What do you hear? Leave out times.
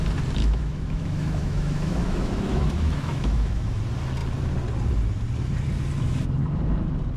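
Honda Passport's V6 engine revving up and down under load as the SUV churns through deep mud, its tyres slipping and fishtailing. Mud and water splash against the body and windshield.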